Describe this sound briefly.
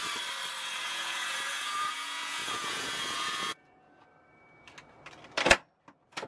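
Ryobi cordless circular saw cutting through a countertop.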